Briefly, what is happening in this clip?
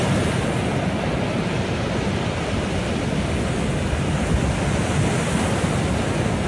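Rough sea with waves breaking and crashing against a rock breakwater, the surf swelling louder and easing again. Strong wind buffets the microphone with a low rumble.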